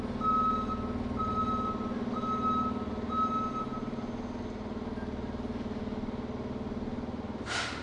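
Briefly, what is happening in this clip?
Diesel fire engine, a 2021 Spartan Gladiator / Smeal pumper, backing into a station bay.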